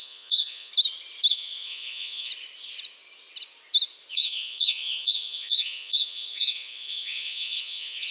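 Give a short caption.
Songbirds singing.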